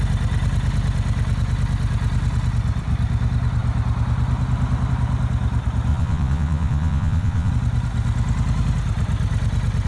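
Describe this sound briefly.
Triumph Bonneville T120's 1200 cc parallel-twin engine idling steadily through a de-catted TEC full exhaust system.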